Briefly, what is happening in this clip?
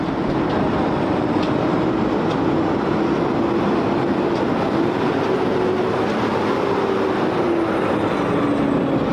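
Diesel garbage truck engines running.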